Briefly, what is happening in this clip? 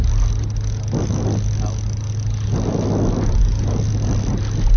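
Boat's outboard motor idling, a steady low hum, with wind gusting on the microphone.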